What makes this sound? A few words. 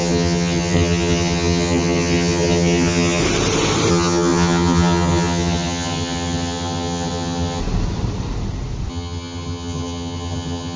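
bus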